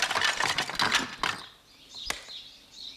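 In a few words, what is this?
rattle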